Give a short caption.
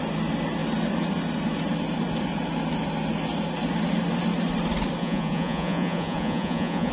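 JCB 3DX backhoe loader's diesel engine running at work, a steady, unchanging drone throughout.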